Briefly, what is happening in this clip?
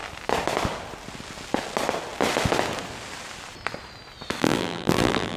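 Fireworks going off: a string of sharp, irregularly spaced bangs from aerial shells bursting.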